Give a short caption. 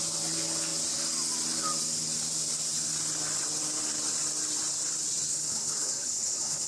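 A steady, high-pitched chorus of cicadas, with a faint low hum underneath.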